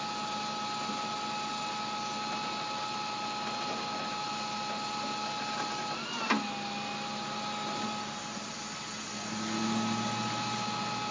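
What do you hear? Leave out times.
Flatbed tow truck's winch and hydraulics running under load as a minivan is pulled onto the bed.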